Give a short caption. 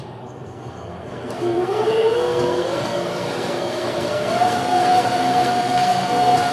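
StairMaster stepmill running, its drive motor whining.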